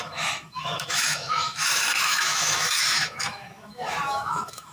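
Plastic Lego bricks clicking and rattling as a built Lego model is handled and moved, in three short bursts.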